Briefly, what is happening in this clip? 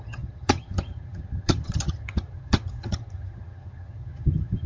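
A hatchet peeling bark off the edge of a round log slice: a run of sharp, irregular clicks and cracks as the blade chips and pries the bark away.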